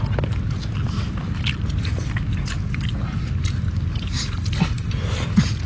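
People chewing and biting into food, with many small crunches and clicks, over a steady low rumble.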